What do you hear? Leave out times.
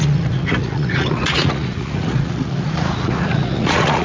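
Wooden paddles stroking through the water of a small paddled boat, with irregular knocks and splashes, over a steady low hum.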